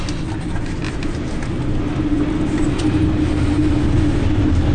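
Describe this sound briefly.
A steady low mechanical drone of a machine running nearby, with a few light clicks of parts being handled.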